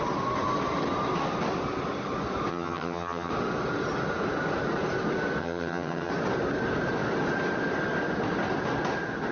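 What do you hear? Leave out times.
NYC Subway 1 train (R62A cars) running through a tunnel, heard from inside the car: a loud, steady rumble of wheels on rail.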